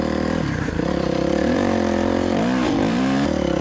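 Dirt bike engine running while being ridden. The note breaks just under a second in, then the pitch dips and rises again around three seconds as the throttle changes.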